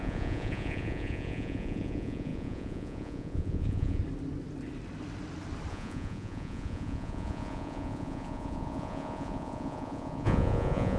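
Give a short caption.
Thunderstorm ambience of rain with rolling thunder rumbles.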